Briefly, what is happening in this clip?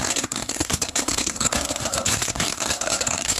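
Hand-held bundles of roman-candle firework tubes firing together, a dense run of pops and crackling bangs with no let-up.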